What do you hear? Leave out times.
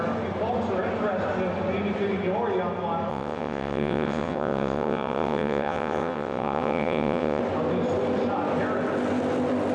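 Slingshot race car engines running on a dirt oval during a race, rising and falling in pitch as the cars rev and pass, with indistinct voices mixed in.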